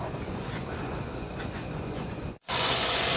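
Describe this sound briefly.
Water running steadily.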